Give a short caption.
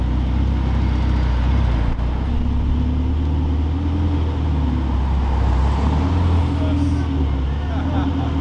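Supercar engines running at a steady idle.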